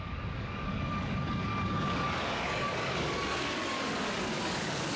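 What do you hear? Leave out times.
Twin-engine jet airliners at takeoff power climbing out, one after another.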